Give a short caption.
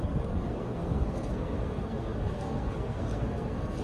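Steady low rumble and hiss of an open-air street-food stall.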